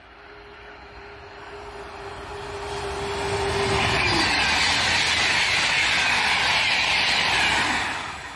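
The Aiace high-speed electric trainset passing at speed. A rising rumble as it approaches, then a steady tone that drops in pitch about four seconds in as it draws level. For about four seconds the cars go by with a loud rushing hiss, which fades near the end.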